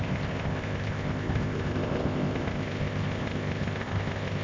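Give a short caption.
Scania P450 truck's six-cylinder diesel engine idling steadily.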